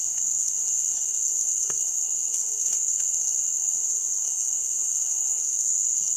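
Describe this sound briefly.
Steady, high-pitched chorus of insects such as crickets, unbroken throughout.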